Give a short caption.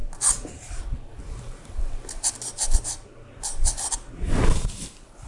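Pencil sketching on drawing paper: a series of short, scratchy back-and-forth strokes laying in straight construction lines.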